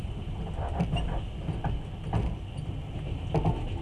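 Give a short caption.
Passenger train running on the rails, heard from inside the carriage: a steady low rumble with irregular knocks and clacks from the wheels and car body.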